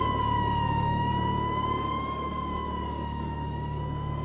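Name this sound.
siren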